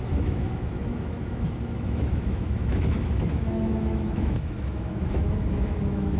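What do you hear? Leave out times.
A car passing on a wet road.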